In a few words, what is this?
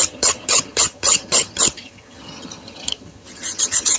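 nail file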